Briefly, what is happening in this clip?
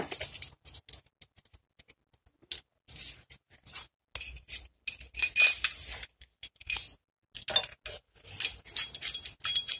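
Metal tool parts clinking and rattling, with short ringing clinks, as a brake caliper wind-back tool and its adapter are handled and fitted to the rear caliper.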